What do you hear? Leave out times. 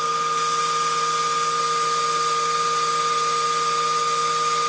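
An electric bench fan runs with a steady whine over a hiss of moving air.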